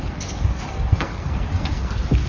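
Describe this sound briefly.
Liquid bubbling in a large wok as pieces of lamb testicles cook in it over a wood fire, a steady bubbling and trickling.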